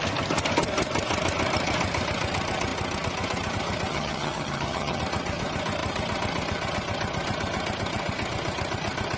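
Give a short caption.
Exposed single-cylinder diesel engine of a Chinese three-wheeled farm vehicle idling steadily, a fast, even chugging.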